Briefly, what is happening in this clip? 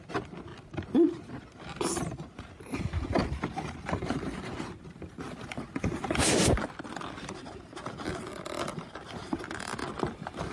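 Cardboard pieces of an advent calendar play scene being handled and fitted together: scattered taps, scrapes and rustles.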